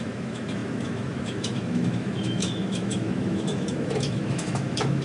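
Hand tap turned with a tap wrench, cutting an M4 thread into an aluminium carburetor body, giving scattered light metallic clicks and ticks, more of them in the second half. A steady low hum runs underneath.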